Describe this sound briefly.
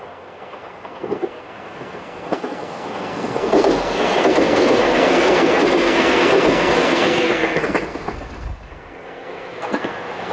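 Chichibu Railway 7500-series electric train approaching and passing at speed.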